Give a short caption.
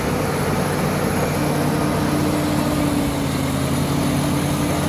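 Caterpillar D7 bulldozer's diesel engine running under load while it pushes earth and rock, a steady heavy drone with a thin high whine above it. Its pitch sags briefly a few times as it works.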